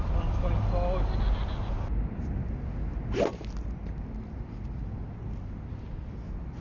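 Golf swing with a 43-degree Callaway Apex pitching wedge: a short swish building into one sharp strike as the clubface hits the ball off a hitting mat, about three seconds in.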